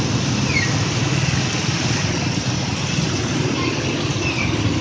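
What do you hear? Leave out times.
Motor vehicle and scooter engines running steadily at low speed as the wheels push through street floodwater, with a constant splashing hiss from the spray.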